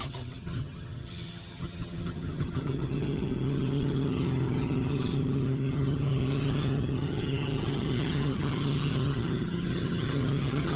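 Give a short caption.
Ford pulling tractors' diesel engines working hard at full load, dragging a weight-transfer sled. The engine note wavers and slowly sinks as the sled's load builds.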